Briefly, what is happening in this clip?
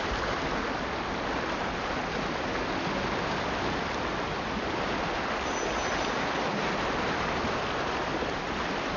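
Sea surf washing onto a sandy beach.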